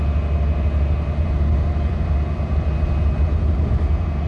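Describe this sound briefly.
Ride in a city bus: steady low rumble of the engine and road noise, with engine tones shifting in pitch as the bus speeds up and slows.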